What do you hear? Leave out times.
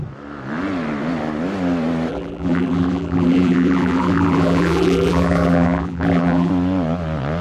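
Enduro dirt bike engines revving hard, the pitch rising and falling again and again as the riders blip and hold the throttle.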